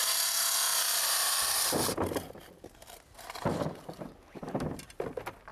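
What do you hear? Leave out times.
Wet saw with a diamond blade cutting into asphalt.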